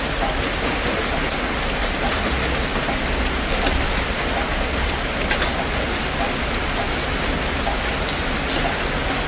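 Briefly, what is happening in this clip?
Heavy rain falling steadily: a dense, even hiss with many individual drops striking a surface close by.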